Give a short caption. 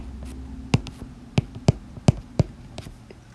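Handwriting with a pen.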